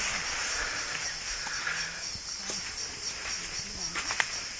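Forest insects chirring steadily in a high shrill, pulsing about four times a second. A few crunching footsteps on dry leaf litter sound near the end.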